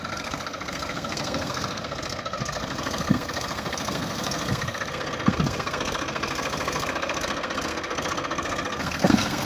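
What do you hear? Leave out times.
Massey Ferguson 1035 DI tractor's three-cylinder diesel engine running steadily at low speed while it drags a rear-mounted steel clearing bar through a weedy field.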